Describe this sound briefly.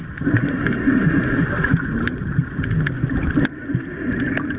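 Muffled underwater sound picked up by a camera in a waterproof housing: water swishing and gurgling, rising and falling, with a few sharp clicks.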